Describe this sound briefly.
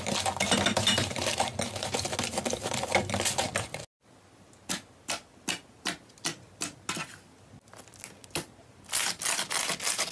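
Slime being squeezed and kneaded by hand.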